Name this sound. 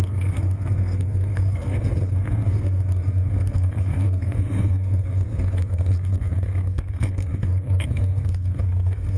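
bicycle ride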